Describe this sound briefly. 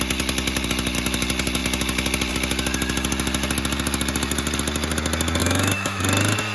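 Stihl TS410 cut-off saw's single-cylinder two-stroke engine, just cold-started, runs at a steady fast idle with the throttle held part-open.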